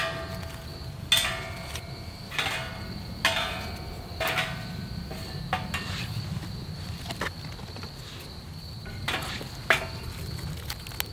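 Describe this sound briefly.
Thin stainless-steel panels of a folding fire pit clinking and ringing as they are slotted together.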